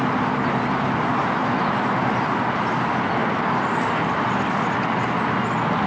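Steady outdoor background hiss, with faint high chirps here and there.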